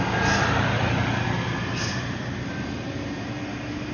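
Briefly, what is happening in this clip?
Vehicle engine idling steadily.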